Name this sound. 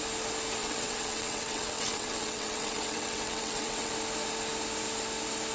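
air compressor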